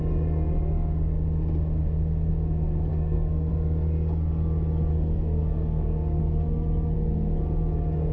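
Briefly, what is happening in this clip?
Cat 279D compact track loader's diesel engine running steadily under load, heard from inside the cab. Fainter, shifting tones sit above the engine's drone as the machine pushes dirt.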